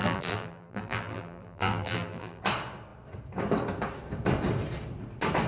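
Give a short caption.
Old hand tin snips cutting through a corrugated metal roofing panel: stroke after stroke of crunching, scraping metal as the blades bite and the sheet flexes.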